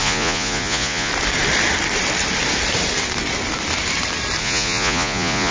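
Steady rain falling: an even hiss with scattered sharp ticks of individual drops.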